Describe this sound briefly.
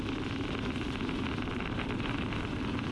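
Steady rumble and crunch of a bicycle's wide knobbly tyre rolling over a gravel towpath, mixed with wind noise on the microphone.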